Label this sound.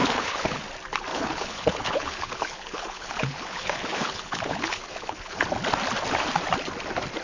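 fish splashing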